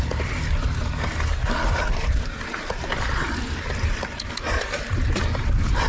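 Mountain bike riding over a dirt trail, heard from a helmet or bike-mounted action camera: a steady low rumble of wind and tyre noise on the microphone, with a short run of sharp clicks about four to five seconds in.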